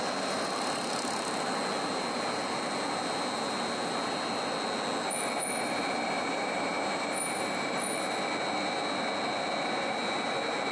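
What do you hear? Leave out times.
Electric commuter trains standing at a station platform: a steady hum under an even high whine.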